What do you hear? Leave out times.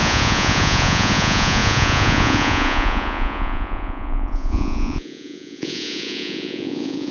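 DHX-400 'Nimbus' hybrid rocket motor firing on a test stand.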